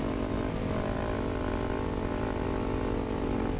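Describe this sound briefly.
Motorcycle engines running at a steady cruising speed with a constant drone and only slight shifts in throttle, under steady wind noise on the microphone.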